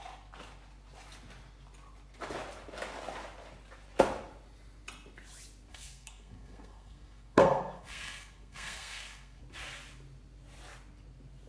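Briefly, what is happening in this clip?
Handling noises while clearing up at a kitchen counter: scattered knocks of things being moved and set down.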